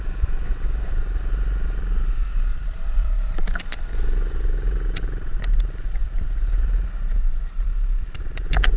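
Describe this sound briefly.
Small trail motorbike being ridden over a rough dirt track.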